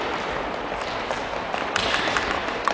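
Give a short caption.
Running footsteps on a wooden gym floor as children run through a speed ladder, one foot in each rung.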